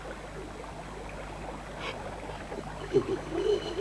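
Steady low hiss, with faint, wavering voice-like sounds in the last second or so.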